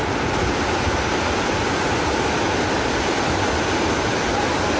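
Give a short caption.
Nyahururu Falls heard close up from below: a steady, loud rush of falling water with no break.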